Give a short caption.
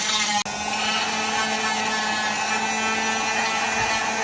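Electric cast saw running as it cuts through a fibreglass leg cast, a steady motor whine whose pitch wavers as the blade is pressed into the cast.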